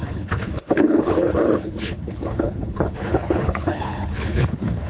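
Steady low rumble of boat and wind noise on the microphone, with scrapes and knocks as pliers work to cut the wire leader from a landed cobia's mouth on the deck.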